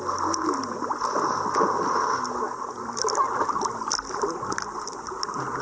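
Muffled gurgling and sloshing of seawater around a camera held at and just under the surface, over a low steady hum.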